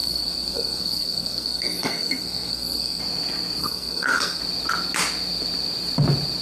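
A few sharp clinks and taps of kitchenware on a stainless-steel counter as the honey bottle is lifted from the spoon and sauce dish, the loudest about three and a half seconds in, and a duller knock near the end. A steady high-pitched whine runs under it throughout.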